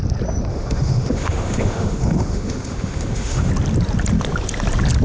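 Water lapping and splashing around a camera held at the waterline, with many small drips and splashes, and wind buffeting the microphone as a low rumble.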